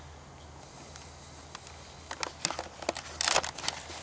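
Handling noise close to the microphone: a run of sharp clicks and then a short, louder rustling scrape, starting about two seconds in, over a steady low hum.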